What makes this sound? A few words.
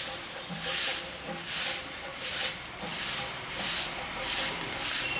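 hiss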